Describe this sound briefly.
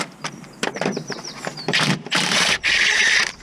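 Metal tools clicking and knocking on fastenings around a van's gearbox bellhousing while it is being undone for a clutch change.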